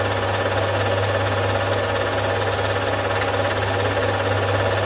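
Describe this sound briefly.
Film projector running: a steady mechanical whirr with a rapid rattle from the film transport, unchanged throughout.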